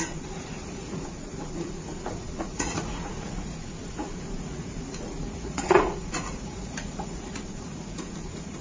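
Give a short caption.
Besan fritters deep-frying in hot oil with a steady sizzle.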